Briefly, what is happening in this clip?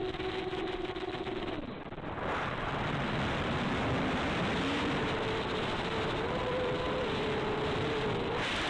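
Electric motor and propeller of an FPV fixed-wing model plane, heard loud through the onboard microphone over rushing air: a buzzing whine whose pitch wanders up and down as the throttle changes.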